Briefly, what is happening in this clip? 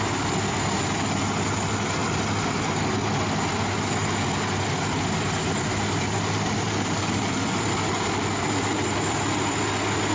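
FMWorld WD 102pro rice combine harvester running steadily under load as it cuts and threshes rice, its engine and threshing mechanism making a loud, even hum.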